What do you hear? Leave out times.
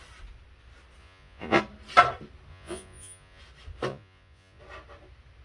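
Wooden crib frame parts being handled and fitted together.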